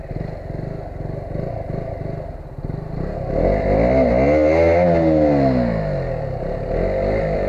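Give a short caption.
Motorcycle engine under way.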